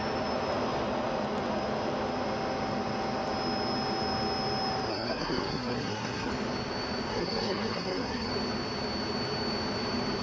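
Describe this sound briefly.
Steady roar of an F-16 fighter's jet engine heard from inside the cockpit during display flying.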